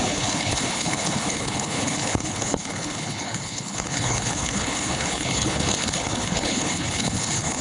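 Stick (manual metal arc) welding: the electrode's arc crackling steadily as a bead is laid on steel, with a low hum underneath.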